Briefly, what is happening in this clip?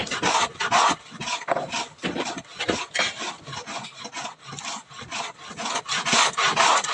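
Hand tool rasping and scraping along the edge of a ceiling board in fast back-and-forth strokes, in several long bouts with short pauses between them.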